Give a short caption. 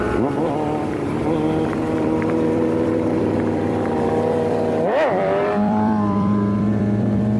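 Sport motorcycle engines running steadily at road speed, with the revs sweeping sharply up and back down a few times.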